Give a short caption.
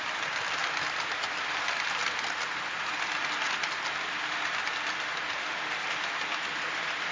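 Model railway freight train running past: the locomotives' small electric motors whining faintly over a steady rattle of metal wheels clicking across the track.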